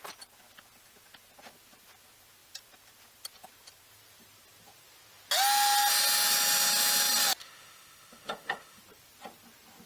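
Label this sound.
cordless drill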